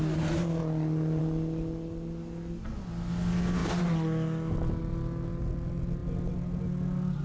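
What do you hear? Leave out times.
Cars running hard on a race circuit, engines at high revs passing by several times, each pass swelling in loudness, with tyre squeal and skidding.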